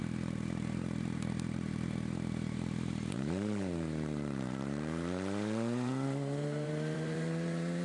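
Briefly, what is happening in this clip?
Yamaha supersport motorcycle's inline-four engine heard on board, its pitch falling as the throttle is rolled off into bends and climbing again on the throttle out of them.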